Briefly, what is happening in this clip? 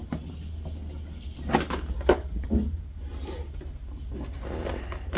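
Large cardboard game box being opened by hand: a few knocks and scrapes as the lid comes off and the card insert inside is lifted out, over a low rumble.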